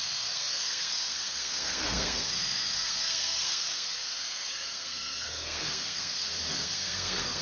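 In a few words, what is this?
power tool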